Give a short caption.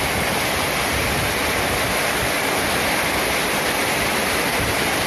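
Heavy rain falling steadily: an even, unbroken hiss.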